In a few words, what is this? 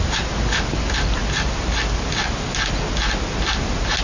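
ticking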